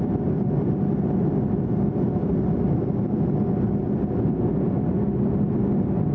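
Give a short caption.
Steady drone of an Airbus A340-600's Rolls-Royce Trent 500 engines and rushing air, heard inside the cabin from a seat over the wing during the climb after takeoff. A constant hum runs through it, with no change in level.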